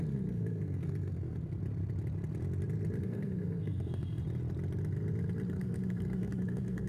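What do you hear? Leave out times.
Low-torque Rajdoot Yamaha RD350's two-stroke parallel-twin engine running on the stand and revved up and down over and over.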